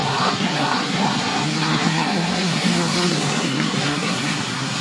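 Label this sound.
dirt bike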